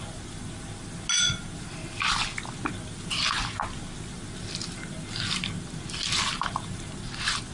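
Spatula scraping fruit cocktail out of a small glass bowl into a creamy salad and stirring it in: a short ringing clink of the glass about a second in, then faint wet squelches and light clicks.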